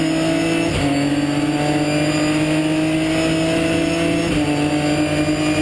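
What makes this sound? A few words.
race car engine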